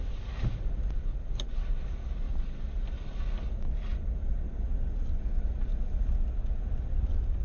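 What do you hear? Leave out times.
A Jeep driving along a rough dirt road, heard from inside the cab: a steady low rumble of engine and tyres.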